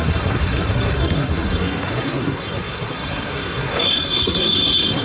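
Hero Xpulse 200 4V's single-cylinder engine running as the motorcycle rides slowly through city traffic, with road and wind noise. A brief high-pitched tone sounds for about a second, a little past the middle.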